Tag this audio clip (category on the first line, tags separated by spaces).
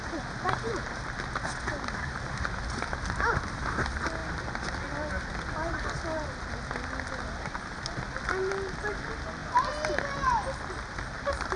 Soundscapes > Nature
natural-soundscape modified-soundscape field-recording artistic-intervention weather-data alice-holt-forest phenological-recording sound-installation raspberry-pi soundscape data-to-sound nature Dendrophone